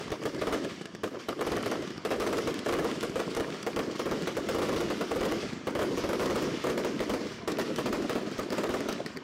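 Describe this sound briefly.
Fireworks salute finale: a dense, nearly continuous barrage of loud salute bangs.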